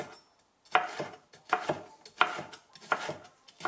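Kitchen knife slicing a bell pepper into strips on a wooden cutting board: about six evenly spaced cuts, each ending in a sharp knock of the blade on the board.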